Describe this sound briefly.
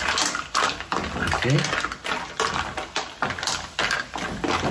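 Wooden spoon stirring mussels in their shells with red peppers in a metal wok.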